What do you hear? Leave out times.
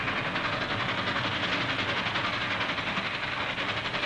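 A steam locomotive running at speed, its exhaust beats and wheels on the rails making a dense, fast, even rattle.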